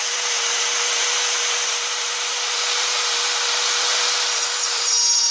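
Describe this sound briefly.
Router spindle motor on a homemade CNC mill running with a steady whine while its bit cuts a groove into plywood.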